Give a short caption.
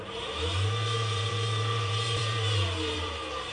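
A spatula knocks against a steel mixing bowl a few times.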